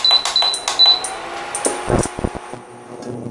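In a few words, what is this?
induction cooktop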